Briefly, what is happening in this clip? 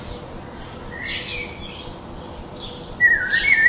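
Small birds chirping continuously: a fast run of short chirps.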